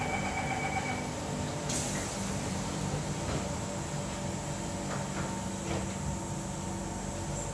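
Siemens C651 metro car at a station with its doors closing: a short steady warning tone, then a sudden burst of hiss about one and a half seconds in as the sliding doors move, with a few light knocks as they shut. A steady hum from the car's equipment runs underneath.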